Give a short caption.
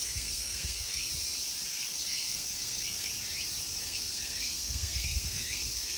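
Steady, high-pitched drone of a chorus of summer insects.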